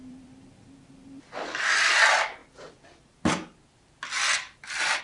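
Gritty scraping of a hand-held piece of tile against the concrete subfloor and mortar: one long scrape, a short click, then two shorter scrapes.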